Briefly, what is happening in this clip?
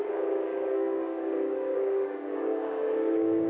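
Church choir singing a hymn in long held chords.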